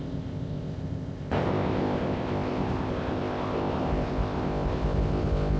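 Ocean surf washing on a beach, with wind rumbling on the microphone. About one and a half seconds in, the surf jumps suddenly louder and brighter and stays that way.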